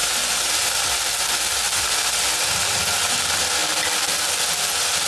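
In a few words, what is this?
frying food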